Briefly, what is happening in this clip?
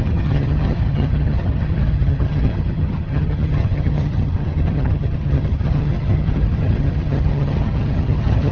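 Freight cars of a long mixed freight train rolling past close by, tank cars giving way to covered hoppers: a steady rumble of wheels on rail that holds level throughout.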